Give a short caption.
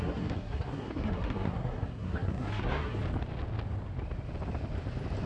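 Kawasaki Versys 650's parallel-twin engine running steadily as the motorcycle rides along, mixed with heavy wind buffeting on the microphone.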